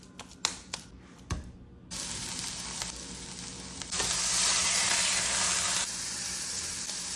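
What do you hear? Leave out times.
Kitchen cooking sounds.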